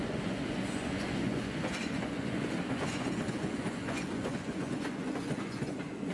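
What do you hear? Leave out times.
EP07 electric locomotive passing with a train of PKP Intercity passenger coaches. The coaches roll by with a steady, loud rumble and a continual clatter of wheels over rail joints.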